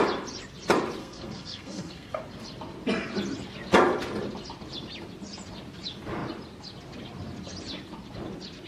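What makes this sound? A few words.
birds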